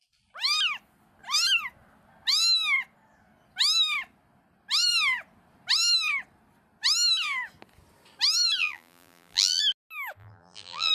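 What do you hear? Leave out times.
Kittens mewing.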